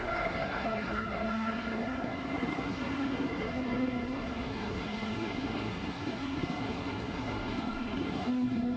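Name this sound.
train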